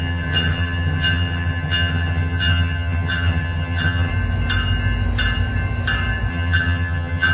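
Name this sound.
crossing bell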